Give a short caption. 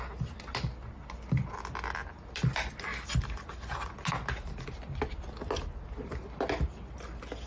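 A protective case being pried and peeled off a handheld diagnostic scan tablet by hand: irregular clicks, taps and short rubbing scrapes as the case edges pop free and the tablet is turned over.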